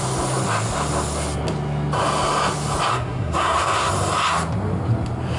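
Airbrush spraying thinned paint held close to the surface, a hiss of air in three bursts separated by short pauses, the last stopping about two-thirds of the way through. A low steady hum runs underneath.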